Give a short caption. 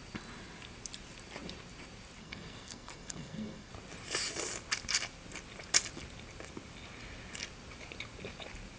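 A person eating glass noodles (funchoza) with chicken close to the microphone.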